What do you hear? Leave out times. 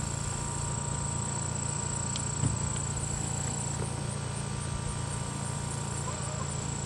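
Insects calling steadily, a continuous high buzz with faint regular pulses, over a low steady hum.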